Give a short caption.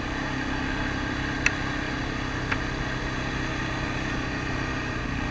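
ATV engine running steadily as the quad rides along a gravel trail.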